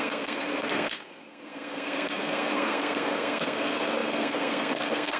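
Plastic shrink-wrap being pulled and peeled off a laptop box, crinkling with scattered crackles. There is a brief lull about a second in.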